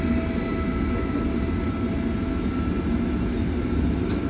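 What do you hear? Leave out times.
Long freight train of container and tank wagons rolling past at steady speed, a continuous rumble of wheels on rail.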